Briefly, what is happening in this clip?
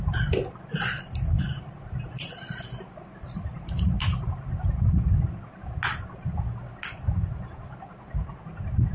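Scattered light clicks and ticks of a small screwdriver working the screws of a spinning reel's metal body.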